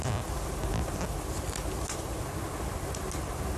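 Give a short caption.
Hands working paper, tape and stickers on a journal page.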